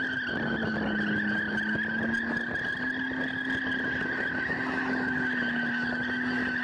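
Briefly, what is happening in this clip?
BMW 320i's M50B20 2.0-litre inline-six held at high revs while the rear tyres spin and squeal in a continuous burnout, the engine pitch wavering a little as the car slides.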